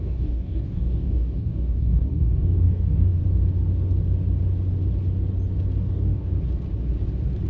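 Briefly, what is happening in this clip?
Steady low rumble of a car being driven, heard from inside the cabin, with the hiss of tyres on a wet road.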